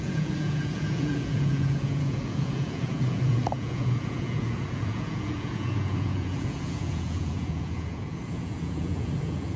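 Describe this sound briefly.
A Class 345 electric multiple unit running into the platform, its wheels rumbling on the rails.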